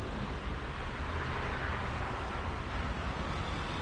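Road traffic on a busy city street: a steady rumble and hiss of passing cars, with no single standout event.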